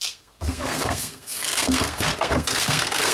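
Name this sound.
plastic packaging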